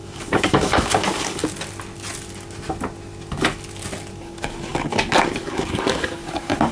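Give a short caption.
Paper takeout bag and cardboard food box being handled and opened: a run of short paper rustles and crinkles, over a steady low hum.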